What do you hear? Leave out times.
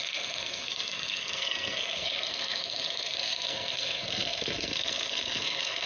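ProffieOS lightsaber sound from the saber board's speaker.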